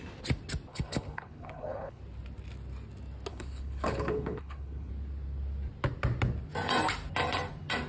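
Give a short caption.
Rustling and crinkling of plastic and paper packaging as a parcel is unwrapped. A flat plastic sign clicks and taps against hard floor tiles.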